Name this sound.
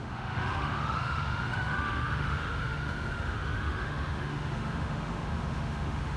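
siren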